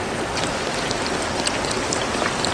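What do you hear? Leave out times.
Makgeolli fizzing.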